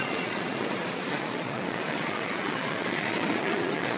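Steady mechanical running noise of factory machinery around a large stator coil winding machine while copper coils are handled. A short run of faint high ticks and thin tones falls in the first second.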